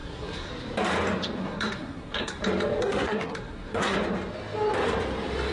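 Metal pull-down chute door of a USPS blue collection mailbox clanking open and banging shut as postcards are dropped in, a few loud clanks.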